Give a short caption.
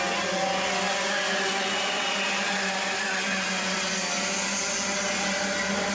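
A pack of two-stroke racing kart engines running at high revs, several engine notes overlapping.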